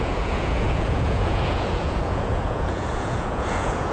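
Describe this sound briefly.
Rough sea surf breaking steadily on a sandy beach, with wind noise on the microphone underneath.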